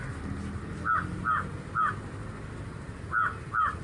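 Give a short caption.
Crow cawing.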